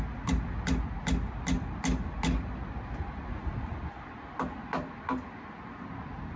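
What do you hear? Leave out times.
New round turn-signal light being tapped into its rubber grommet on a semi truck's rear frame.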